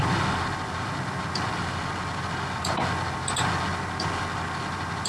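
A few faint clicks from computer mouse and keyboard use over near-silent room tone, the clearest about three seconds in.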